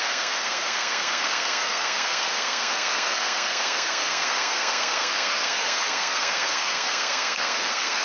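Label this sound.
waterfall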